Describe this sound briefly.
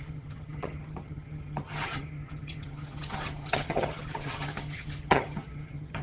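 Plastic wrap being torn and crinkled off a sealed trading-card box and the cardboard box handled and opened.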